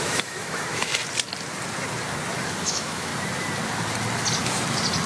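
Steady outdoor forest background noise with a low rumble, faint rustling in the undergrowth and a few brief, faint high chirps.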